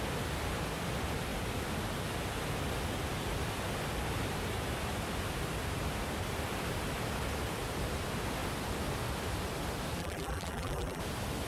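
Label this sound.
waterfall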